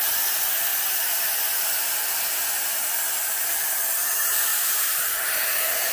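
Laser air assist blowing compressed air through its nozzle, a steady hiss that cuts off suddenly near the end.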